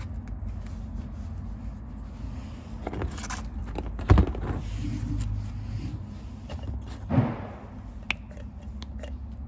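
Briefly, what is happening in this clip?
Steel main bearing caps and small tools being handled on a workbench: scattered light clicks, knocks and scrapes.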